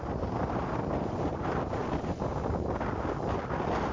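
Stormy wind buffeting the microphone, a steady rushing noise, over surf breaking on a pebble beach.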